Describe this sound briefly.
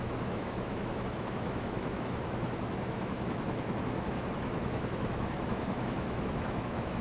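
Many ceiling fans running at once: a steady rush of moving air.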